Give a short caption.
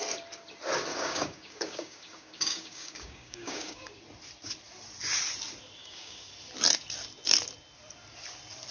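Quick runs of sharp scraping clicks as a large carp is rubbed against the edge of a boti's curved iron blade to scrape off its scales, with light metallic clinks.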